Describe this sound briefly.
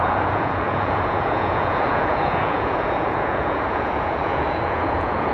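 Panavia Tornado's twin RB199 turbofan engines in afterburner, steady jet noise as the aircraft takes off and climbs away.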